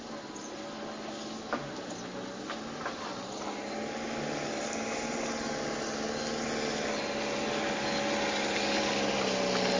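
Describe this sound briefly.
Truck engine running steadily at idle, with a few faint clicks early on; it grows louder as the microphone comes up close behind the truck.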